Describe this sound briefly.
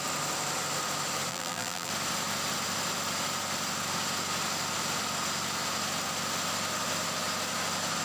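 Marine diesel engines running steadily in a ship's engine room: a loud, unbroken drone with a steady whine on top.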